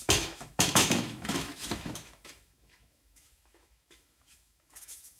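The plastic rear bumper cover of a 2003 Toyota Sienna being slid off and handled, making a loud plastic scraping and clatter for about two seconds. A few faint knocks follow.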